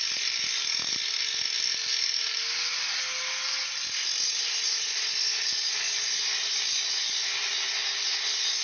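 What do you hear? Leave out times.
Electric angle grinder running with a steady motor whine, its disc grinding the welded joints of a steel tube frame with a harsh scraping hiss.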